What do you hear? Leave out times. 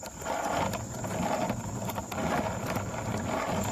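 Skateboard wheels rolling over pavement: a steady rumble with frequent short clicks.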